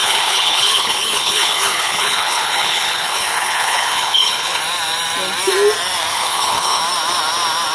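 Portable battery-powered mini blender running, its small motor whirring steadily as it blends a fruit smoothie, the pitch wavering up and down as the blades churn. A short click about three and a half seconds in.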